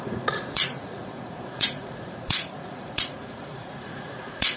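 Five sharp clicks at irregular intervals from the clutch (thumb-bar) mechanism of a partly disassembled Haibo Origin 1 baitcasting reel as it is worked by hand.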